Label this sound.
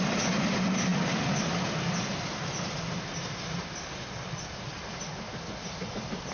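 steam locomotive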